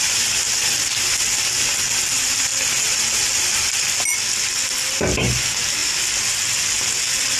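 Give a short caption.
Food sizzling steadily in a frying pan on a gas stove: diced potatoes, vegetables and pasta.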